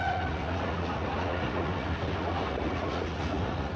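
A train horn sounds a short, steady blast that cuts off under half a second in, over the loud, steady running noise of a passenger train at speed on the rails.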